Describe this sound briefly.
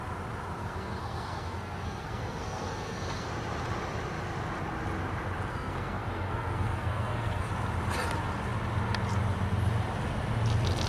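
CSX GE Evolution-series diesel locomotive hauling a loaded coal train, its engine's deep drone growing steadily louder as it approaches.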